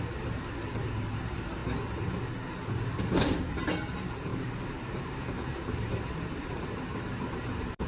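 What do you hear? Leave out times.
Diesel engine of a New Holland Clayson 8060 combine harvester running steadily.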